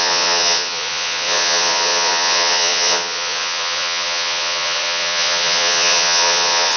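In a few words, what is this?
angle grinder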